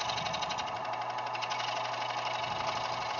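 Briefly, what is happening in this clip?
Early-1930s Dunlop scroll saw, belt-driven from a separate electric motor, running steadily at its single speed while its blade cuts through a small piece of wood.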